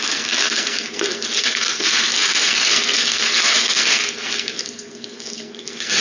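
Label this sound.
plastic bag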